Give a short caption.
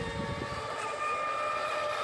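Radio-controlled racing boats running at full speed on the water, a high motor whine of several tones that wavers a little in pitch and grows louder and softer as the boats pass.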